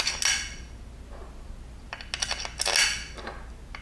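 Steel bolts and washers clinking as they are handled and slid into the holes of a plastic propeller hub: three short clusters of light metallic clicks, the loudest about two and a half seconds in.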